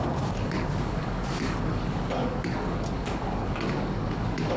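Light clicks and knocks of objects being handled, about eight of them spaced irregularly, over a steady low hum.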